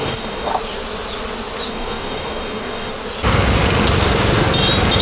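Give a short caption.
Swarm of honeybees buzzing as a steady hum over a hollow log hive.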